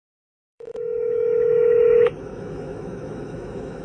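Telephone ringing tone on a recorded outgoing call: one steady tone about a second and a half long that cuts off suddenly. The faint hiss of the open phone line follows.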